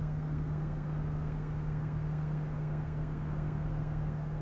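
A steady low hum under an even rushing noise.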